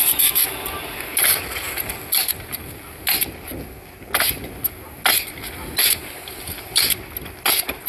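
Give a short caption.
Pneumatic coil roofing nailer firing nails to fasten a roll-out ridge vent along the roof ridge.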